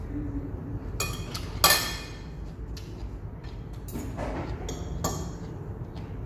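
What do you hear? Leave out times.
Metal spoon and fork clinking and scraping against a ceramic plate during a meal: several short clinks.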